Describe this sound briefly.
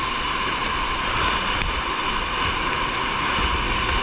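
Whitewater rapids rushing steadily around a kayak, with occasional low thumps against the camera.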